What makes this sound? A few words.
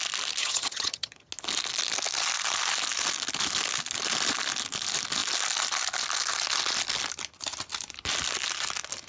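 plastic bag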